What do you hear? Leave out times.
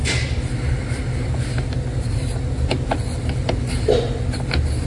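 An aluminium oil catch can's canister being handled and unscrewed by hand, giving a few faint clicks and scrapes over a steady low hum.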